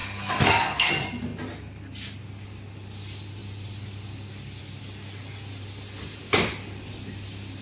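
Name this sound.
dishes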